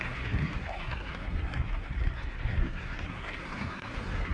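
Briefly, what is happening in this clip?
Wind buffeting the microphone of an action camera on a moving mountain bike, a deep rumble, mixed with the knobby tyres rolling over a dirt and gravel path. A few sharp clicks and rattles from the bike stand out.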